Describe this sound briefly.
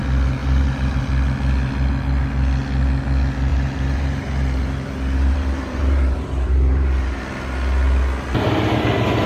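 Farm tractor's diesel engine running under the load of a trolley piled high with sugarcane.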